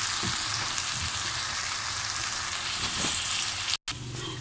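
Bitter gourd and onion curry sizzling steadily in oil in a non-stick kadai over a gas flame. The sound breaks off abruptly about four seconds in.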